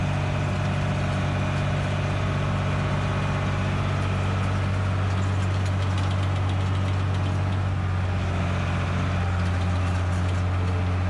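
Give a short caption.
Fendt Favorit 611 LSA tractor's diesel engine running steadily, heard from inside the cab.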